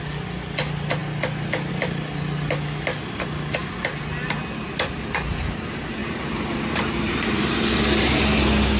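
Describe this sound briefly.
A motor vehicle passing by: a steady low engine hum.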